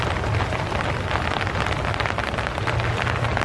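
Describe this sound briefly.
Rain pattering steadily on a surface: a dense, irregular run of small ticks over a steady hiss.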